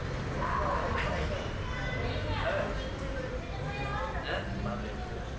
Las Palmas, Gran Canaria, evening